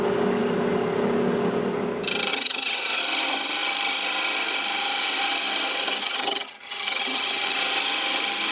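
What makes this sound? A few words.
wood lathe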